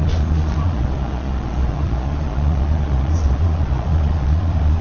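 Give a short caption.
Metro-North commuter train running: a steady deep rumble heard from inside the coach.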